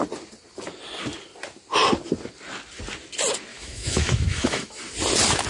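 Footsteps and scuffing on stony ground with clothing rustle: scattered clicks, two louder noisy bursts about two and five seconds in, and a brief low rumble between them.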